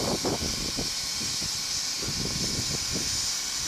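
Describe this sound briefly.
Angle grinder with a cutoff wheel cutting through the steel shell of a scroll compressor, a loud steady hissing grind.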